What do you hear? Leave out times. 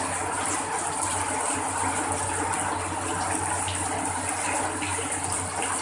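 Heavy rain falling steadily on a corrugated sheet roof and splashing onto a flooded concrete courtyard, with runoff pouring off the roof edge. A dense, even hiss sprinkled with the small ticks of individual drops.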